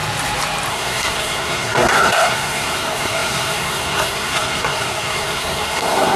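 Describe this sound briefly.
Fried beancurd puffs being tipped from a steel bowl into a stainless steel pot, with scattered clinks and clatters of metal bowl against pot over a steady hiss.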